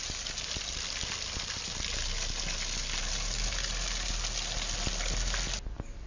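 Waterfall: a steady rush of falling water with a low rumble beneath it, growing louder about two seconds in and cutting off suddenly near the end.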